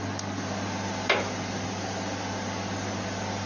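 Steady low hum of engine-room machinery. A short falling squeak comes about one and a half seconds in.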